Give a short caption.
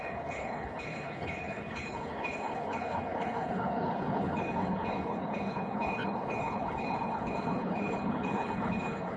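Model train rolling along the track, heard from on board.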